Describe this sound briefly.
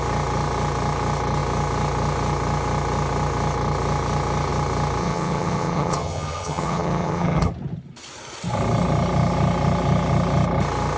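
Airbrush spraying paint with a steady hiss, over the fast pulsing hum of its small air compressor running.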